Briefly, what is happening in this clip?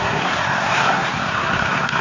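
Kubota M6040SU tractor's diesel engine running under load as it pulls a mounted disc plough through stubble, growing louder over the stretch, with a wavering whine riding over the engine.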